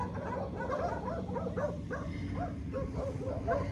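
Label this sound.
dog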